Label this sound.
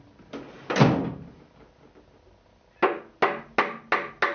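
mallet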